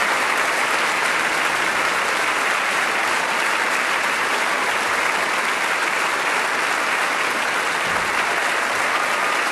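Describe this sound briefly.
Large audience in a packed concert hall applauding steadily after a performance.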